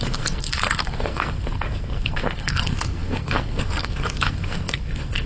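Close-miked wet chewing of a mouthful of soy-sauce-marinated salmon sashimi: a steady run of small mouth clicks and smacks, with one louder smack about half a second in.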